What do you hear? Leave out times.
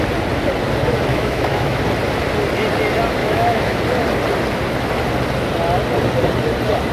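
Floodwater rushing steadily across a road and spilling over its edge, with many people talking indistinctly in the background.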